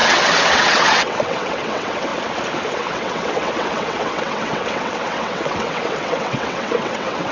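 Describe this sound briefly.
Small forest stream running over stones in a ravine, a steady rush of water.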